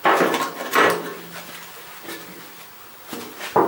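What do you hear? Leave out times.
Acetone can being picked up, tipped onto a paper towel and handled, with paper towel rustling: a string of separate clunks and handling noises.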